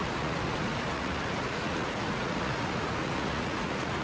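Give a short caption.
Steady rush of shallow river water pouring over a low weir and rocks.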